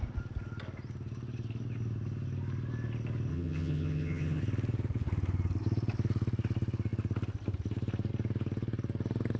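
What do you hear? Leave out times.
Small motorcycle engine running steadily while riding along a dirt track.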